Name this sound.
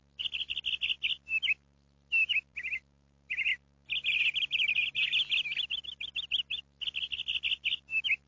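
budgerigar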